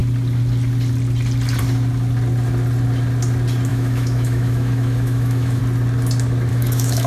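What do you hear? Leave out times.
Grape wine poured into a coffee-filter-lined plastic strainer, trickling and dripping through the filter paper, faint under a steady low hum.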